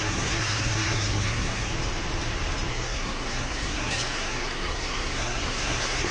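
Cabin noise inside a city bus moving slowly in traffic: the engine's low drone under a steady fan-like hiss, the low hum easing off about one and a half seconds in. A faint click comes near the middle and a brief squeak near the end.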